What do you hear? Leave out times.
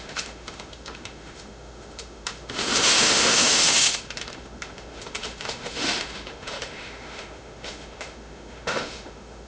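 Plastic bag of dry egg noodles crinkling as it is handled and opened.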